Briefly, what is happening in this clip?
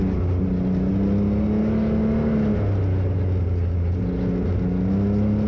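Can-Am Maverick X rc 1000 side-by-side's Rotax V-twin engine running under way. Its pitch rises and dips again and again as the throttle is worked over an uneven forest trail.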